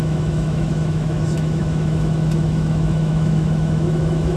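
Cabin noise of a Boeing 737 taxiing after landing: the jet engines at idle give a steady low hum over a continuous rumble.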